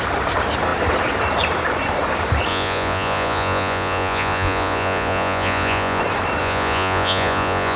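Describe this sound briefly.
Rainforest ambience: a steady rushing wash of noise with many small birds chirping and calling high above it, and a few soft low thuds.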